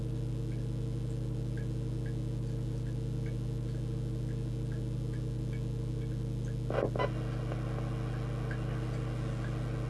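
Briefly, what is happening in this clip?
Steady electrical hum with faint, regular ticking.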